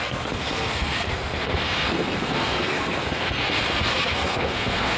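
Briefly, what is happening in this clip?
Fireworks display heard from a distance.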